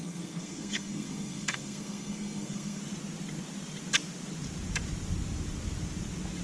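Pocketknife whittling a wooden stick: half a dozen short, sharp clicks of the blade biting the wood, spaced irregularly. Under them runs a steady low drone, joined about four seconds in by a deeper low rumble.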